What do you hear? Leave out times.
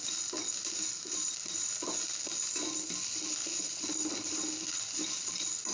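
Shallots, garlic and mustard seeds sizzling in hot oil in a stainless steel pan while being stirred, with frequent sharp clicks and scrapes.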